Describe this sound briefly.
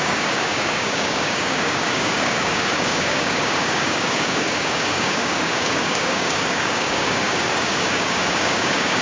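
Ocean surf: large waves breaking and washing in a steady, unbroken roar of noise.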